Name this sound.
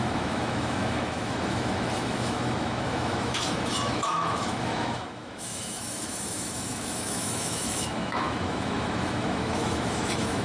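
cut-off tool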